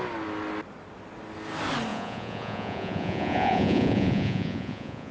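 A vehicle passing by: a rush of noise that swells to a peak about three and a half seconds in and then fades. Before it, a steady pitched tone cuts off about half a second in.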